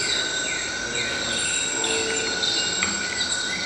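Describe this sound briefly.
Recorded bird chirps played through small speakers: many short falling chirps over two steady high tones.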